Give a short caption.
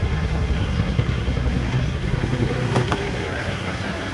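Toyota 1HZ 4.2-litre inline-six diesel idling just after a cold start that followed glow-plug preheating.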